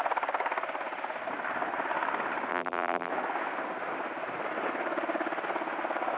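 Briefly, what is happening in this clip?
UH-60 Black Hawk helicopter hovering low over water while dipping its long-line water bucket: steady rotor and turbine noise throughout.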